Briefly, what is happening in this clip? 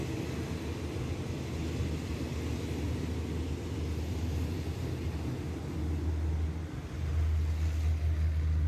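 Diesel-electric locomotive GEA 4525 and its passenger coaches rolling slowly into the station, pulling in to stop. The locomotive's engine runs as it comes past.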